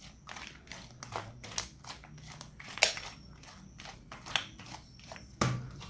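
Butter slime, slime worked together with soft foam clay, being kneaded and squeezed by hand, making a string of irregular clicks and crackles. The loudest clicks come about two and a half seconds in and near the end.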